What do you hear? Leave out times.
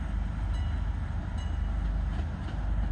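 Steady low rumble.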